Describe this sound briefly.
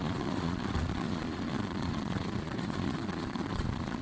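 Daytime fireworks.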